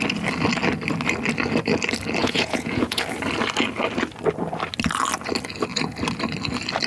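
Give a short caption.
Close-miked eating.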